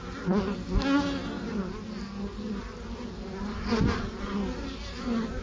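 Buckfast honeybees buzzing at a hive entrance as foragers fly in and out, a steady hum with short louder buzzes about half a second, one second and three and a half seconds in.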